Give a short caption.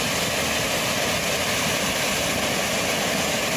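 Two Bugano/Zink firework fountains, a No5 gold with blue stars and a No6 silver, burning side by side with a steady hiss of spraying sparks that slowly grows louder.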